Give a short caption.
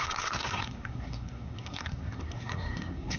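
A kick scooter's small wheels rolling and crunching over gritty asphalt, with scattered clicks.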